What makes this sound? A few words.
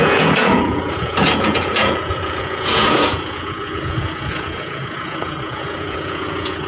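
car engine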